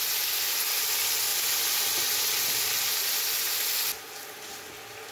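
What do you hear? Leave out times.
Chicken pieces searing in hot oil in a large aluminium pot, a steady sizzle, with a metal ladle stirring them.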